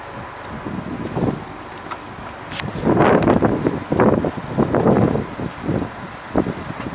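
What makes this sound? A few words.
wind noise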